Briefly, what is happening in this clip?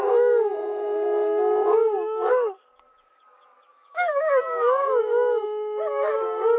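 Two Alaskan Malamutes howling together in long, wavering, overlapping howls.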